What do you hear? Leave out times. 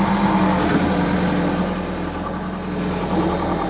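Skid steer loader's engine running steadily from inside the cab as the machine drives and works its loader arms, its pitch shifting a little with load. Two sharp clunks and two short hisses break in along the way.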